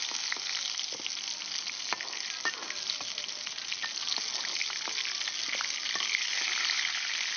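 Pointed gourd pieces sizzling steadily in hot oil in an iron karahi. A steel spatula scrapes and clicks against the pan now and then as fried pieces are lifted out.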